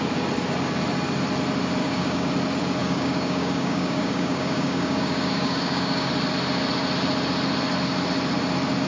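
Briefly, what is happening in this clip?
Atlas Copco XRHS 366 portable diesel air compressor running steadily at close range, supplying compressed air to blow out a water well. The machine noise is loud and even.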